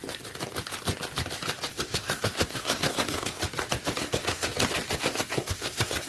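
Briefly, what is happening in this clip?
A deck of tarot cards shuffled by hand.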